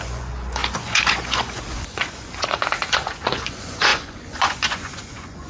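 Footsteps crunching on loose gravel: irregular crunches, the two loudest about four and four and a half seconds in, with a low rumble in the first two seconds.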